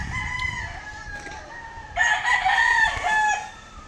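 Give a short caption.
Gamecocks crowing.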